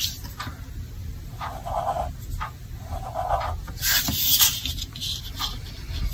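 Fine-tip drawing pen scratching faintly on watercolor paper in short strokes as small line patterns are inked, with a sharp tick near the end.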